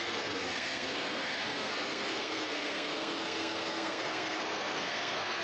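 Several classic racing motorcycle engines running and revving together as the bikes pull away from the start, a steady dense engine drone with pitches that waver up and down.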